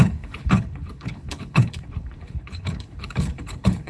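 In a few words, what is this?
ratchet wrench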